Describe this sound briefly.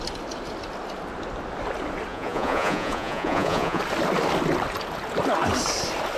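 Shallow river water running.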